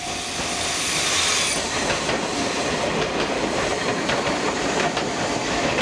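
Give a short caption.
Japanese level-crossing warning bell ringing steadily while an Enoshima Electric Railway (Enoden) train passes close by, its wheels clattering.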